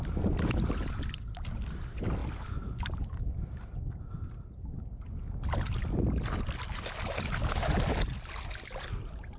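Wind buffeting the microphone over choppy water, with splashing in the second half as a hooked speckled trout thrashes at the surface while being reeled in.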